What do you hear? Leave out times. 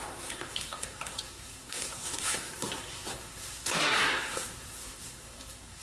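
Hard plastic parts of a kids' ride-on car knocking and clicking as they are handled and fitted together.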